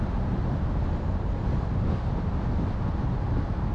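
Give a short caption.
A car being driven on the road.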